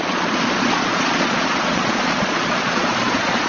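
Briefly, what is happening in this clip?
Running stream water, a steady, unbroken rush with no pauses or changes.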